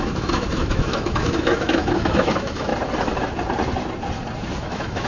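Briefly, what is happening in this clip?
Street noise with a vehicle engine running.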